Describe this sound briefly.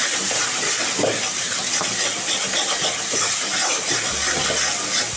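Spice paste sizzling in hot oil in a kadai while a spatula stirs and scrapes it around the pan, with many short scrapes and taps over a steady sizzle.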